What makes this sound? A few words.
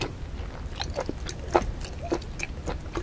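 chewing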